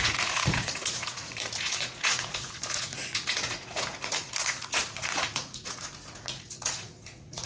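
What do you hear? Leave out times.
Foil Pokémon booster-pack wrapper crinkling as it is torn and worked open by hand, a long run of irregular short crackles.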